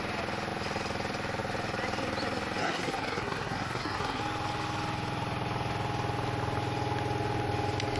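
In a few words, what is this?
fire truck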